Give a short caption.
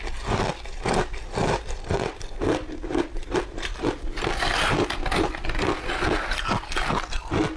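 A person biting and chewing mouthfuls of frozen shaved ice close to a clip-on microphone.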